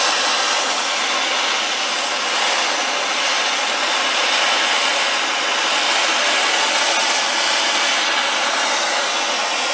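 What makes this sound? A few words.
gas torch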